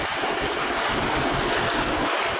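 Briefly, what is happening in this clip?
Wind noise on the microphone over sea water rushing and splashing past the bow of a sailboat under way, a steady noise without breaks.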